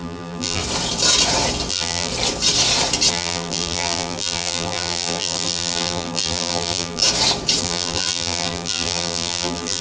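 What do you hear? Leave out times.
Hands tossing cut green beans and Korean radish with salt in a stainless steel pot: a continuous rustle of the vegetables with quick scrapes and knocks against the metal. One short sharp clatter.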